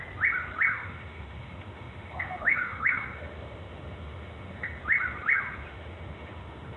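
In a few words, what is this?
nightjar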